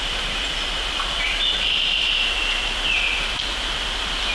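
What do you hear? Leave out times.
Wild birds chirping and trilling in a high, continuous chorus over a steady outdoor hiss.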